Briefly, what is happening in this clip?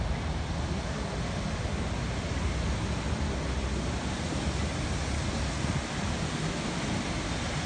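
Khlong Saen Saep canal commuter boat approaching, its diesel engine's drone growing steadily louder as it draws near.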